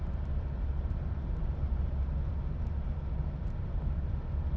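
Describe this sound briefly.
VW LT35 light truck driving at a steady cruising speed: an even, low engine drone mixed with tyre and road noise.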